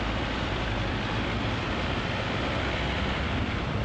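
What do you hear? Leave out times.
A car driving along a road: steady engine hum and tyre and road noise.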